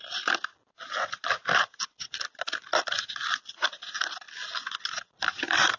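A Boroline cream tube's cardboard carton being opened and the tube slid out by hand: irregular scraping and crinkling of paperboard rubbing against the tube.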